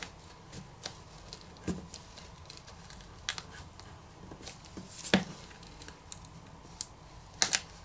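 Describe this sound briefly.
A plastic pry tool working the black plastic cover that holds the wireless charging pad off the inside of a Nokia 9 PureView smartphone: scattered small clicks and scrapes.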